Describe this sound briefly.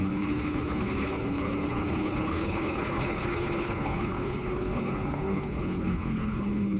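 Chevy Silverado pro race truck's engine at racing speed, heard from inside the cab: its note falls and climbs back up again and again as it lifts off and accelerates around the track, over a steady rush of wind and road noise.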